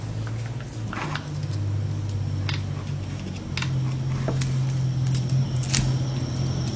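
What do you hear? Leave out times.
Scattered sharp clicks, taps and light scrapes of metal tweezers and pry tools against a cracked iPad 6 glass digitizer and its broken glass, as the digitizer is pried off. A low hum runs underneath.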